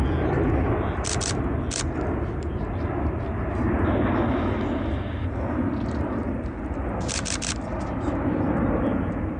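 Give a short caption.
Airbus Beluga XL's twin Rolls-Royce Trent 700 turbofans, a steady low rumble as the jet flies past overhead.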